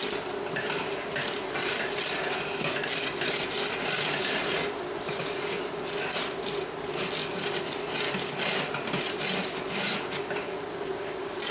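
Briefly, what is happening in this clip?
Serrated knife sawing back and forth through a baked cake, cutting off its domed top: a faint, irregular rasping of the blade's teeth through the crust and crumb, stroke after stroke, over a steady low hum.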